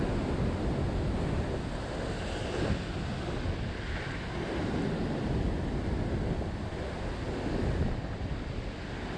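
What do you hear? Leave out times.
Steady rush of white water pouring out below a concrete weir, with wind buffeting the microphone in gusts.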